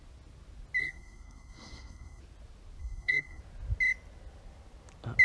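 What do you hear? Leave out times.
Short whistled duck calls.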